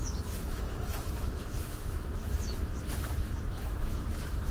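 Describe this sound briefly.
Outdoor ambience: a low steady rumble of wind on the microphone.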